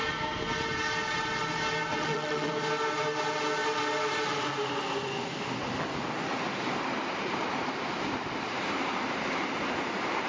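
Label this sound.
train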